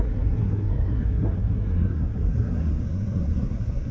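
Honda Africa Twin adventure motorcycle riding steadily on a gravel road: a constant engine and wind rumble on the camera microphone, with a few sharp clicks in the first second and a half.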